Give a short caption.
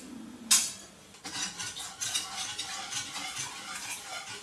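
A few sharp knocks of a utensil against a saucepan.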